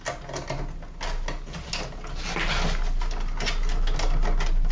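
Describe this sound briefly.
Irregular clicking and scraping of a screw being worked into the chassis of a stereo unit with a magnetised screwdriver.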